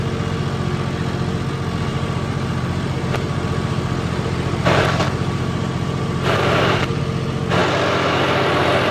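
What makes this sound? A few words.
tractor engine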